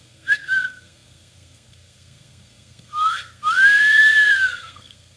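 A person wolf-whistling by mouth: two short chirps about half a second in, then about three seconds in the classic two-part call, a quick upward slide followed by a longer note that rises and falls away.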